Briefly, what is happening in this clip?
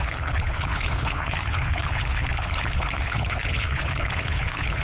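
Steady ambient sound-design bed: a dense fizzing, crackling, water-like noise over a low rumble, with no tune or beat.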